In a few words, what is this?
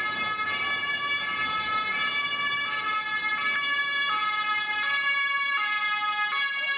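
siren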